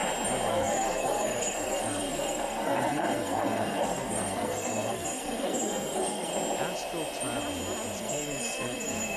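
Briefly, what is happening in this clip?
Ambient meditation soundscape of tinkling wind chimes over a steady drone, with a faint, barely audible voice murmuring underneath, as in a subliminal affirmation track.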